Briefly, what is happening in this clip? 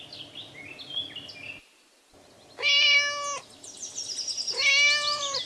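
Domestic cat meowing.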